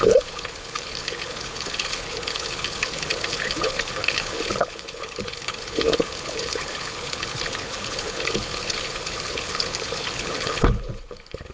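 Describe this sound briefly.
Muffled water noise heard through an underwater camera on a speargun.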